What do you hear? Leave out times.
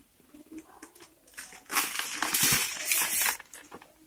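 Cardboard box being handled and turned in the hands: faint scattered taps and rustles.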